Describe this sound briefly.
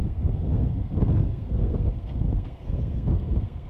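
Gusty wind buffeting the microphone, a loud, uneven low rumble.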